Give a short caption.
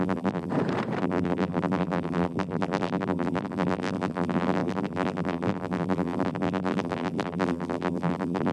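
Steady rush of a moving passenger train heard from an open carriage window: wind buffeting the microphone over the running noise of the train on the track.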